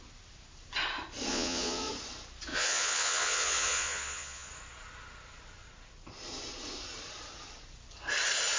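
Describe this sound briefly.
A woman breathing deeply and audibly, paced to a slow crunch exercise.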